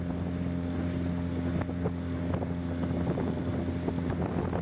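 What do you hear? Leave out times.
Speedboat engine running at a steady cruise, its pitch holding even, with wind rushing over the microphone.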